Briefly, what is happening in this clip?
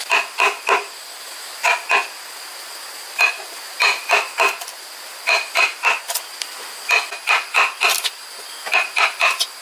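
Hammering.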